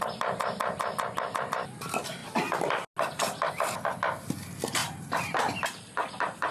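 A kitchen knife chopping garlic on a wooden cutting board in quick, even strokes, about six a second, stopping about one and a half seconds in. After a short break, slower, irregular knocks follow as bricks are set down on a hard floor.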